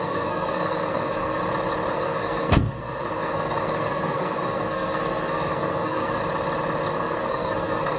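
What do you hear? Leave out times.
Caterpillar 335 excavator's diesel engine running steadily.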